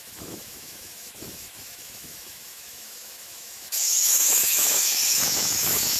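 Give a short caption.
Steam hissing from the cylinder drain cocks of a single Fairlie narrow-gauge steam locomotive as it works to start a heavy slate train.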